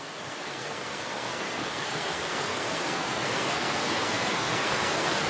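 Rushing water of a rocky stream, an even hiss that fades in steadily from silence.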